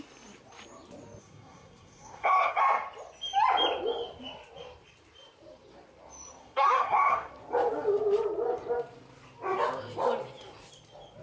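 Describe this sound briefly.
Dogs barking off and on, mixed with a person's voice talking.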